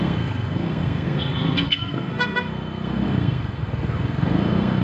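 Motorcycle engine running under the rider, its pitch rising and falling with the throttle, over street traffic. Short horn toots sound between about one and a half and two seconds in, with a shorter one about half a second later.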